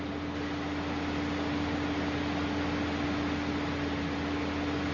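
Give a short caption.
Heavy rail track maintenance machine running steadily: a deep engine drone with a constant whine over it, broken by a few sharp metallic clanks.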